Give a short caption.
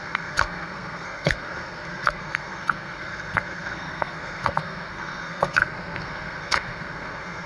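Steady rush of a small waterfall pouring into a pool.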